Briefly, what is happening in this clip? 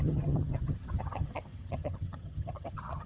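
Chickens clucking.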